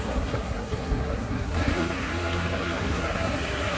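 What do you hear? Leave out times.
Wind buffeting the microphone on a moving vehicle, over a steady low engine and road rumble.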